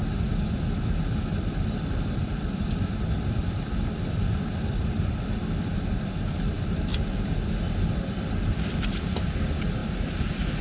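Steady low outdoor rumble with a few faint ticks, then near the end one sharp click as a squirrel reaches the glass dish of peanuts.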